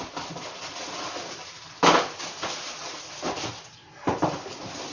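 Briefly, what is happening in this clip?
Plastic wrapping and packing material rustling and crinkling as plastic-wrapped packages are handled and lifted out of a cardboard box.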